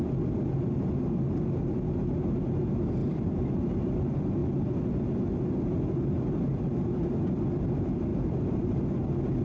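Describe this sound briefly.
Boeing 737-800 in cruise, heard inside the cabin: a steady low drone of its CFM56-7B turbofan engines and the air rushing past the fuselage.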